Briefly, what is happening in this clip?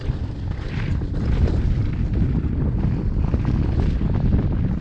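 Wind buffeting the microphone of a mountain bike's action camera during a fast singletrack descent, over the rumble and rattle of the bike rolling on rough, rocky dirt trail.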